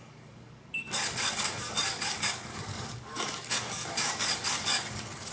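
Short beep about a second in, then the field scale's built-in ticket printer runs for about four seconds with a brief pause partway. It is printing a weight ticket followed by a time-stamp ticket, the sign that the scale is in lunch (last-bucket) mode.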